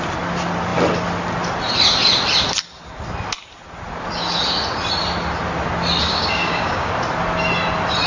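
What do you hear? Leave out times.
Small birds chirping in the background, with a few sharp clicks and knocks from a glass jar and its lid being handled.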